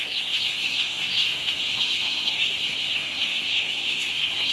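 Dense chorus of peeping from a large flock of six-day-old broiler chicks: many short, high, falling peeps overlapping into a steady din.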